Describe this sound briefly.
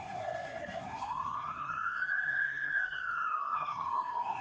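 Emergency vehicle siren on a slow wail.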